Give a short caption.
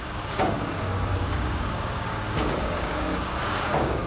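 Engine of a 5-ton food-waste collection truck running and driving its hydraulic lift system as the control levers are worked.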